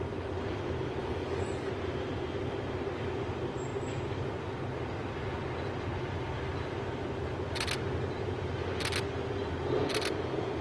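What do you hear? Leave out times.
Heritage diesel train running across a river viaduct at a distance, its engines giving a steady drone.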